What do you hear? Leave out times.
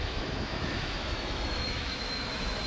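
Boeing 747's four turbofan engines on final approach, a loud steady jet noise with a thin high fan whine above it.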